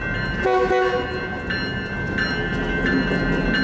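Railroad crossing bells ringing steadily, struck about every three quarters of a second. An approaching EMD GP38-2 freight locomotive gives a short horn blast about a second in.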